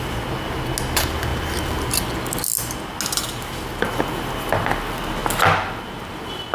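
Scattered clicks, taps and scrapes of a cardboard smartphone box being handled as its seal stickers are slit with a pen, over a steady low background hum. There is a short rustling scrape about two seconds in and a louder handling knock about five seconds in.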